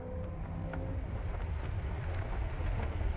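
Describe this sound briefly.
Inside the cabin of a modified VE Commodore SS wagon, the V8 runs with a steady low rumble and wind noise.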